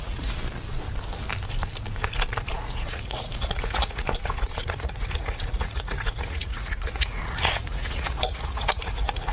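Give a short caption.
A person biting and chewing grilled skewered food, with many short, sharp crunchy clicks all through, over a steady low rumble.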